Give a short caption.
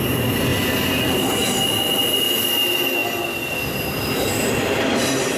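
Freight cars of a CSX train rolling past on the rails.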